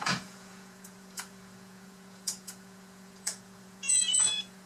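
A few light clicks from handling the RC hydraulic excavator over a steady low hum, with a short high chirping beep about four seconds in.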